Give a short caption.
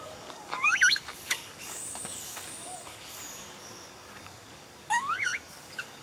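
Several short, clear whistled animal calls.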